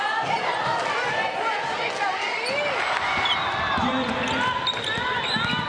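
A basketball being dribbled on a hardwood gym floor, with many short sneaker squeaks and the chatter of a crowd in a large gym.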